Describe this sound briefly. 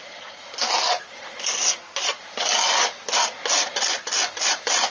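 Metal painter's knife scraping over setting cement, smoothing wet cement into surface cracks. It starts with a few slow strokes.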